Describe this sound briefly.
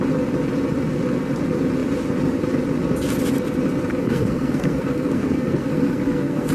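Gas soldering iron's burner running steadily, a constant low rush of burning gas as the iron heats on its stand, with a few faint clicks.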